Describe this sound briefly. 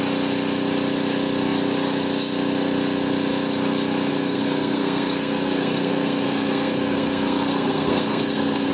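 Gas-engine pressure washer running steadily, its engine hum and high pump whine constant.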